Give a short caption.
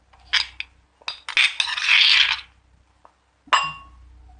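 Metal spoon scraping coarsely pounded aromatics out of a stone mortar, in a series of short scrapes with sharp clinks of metal on stone.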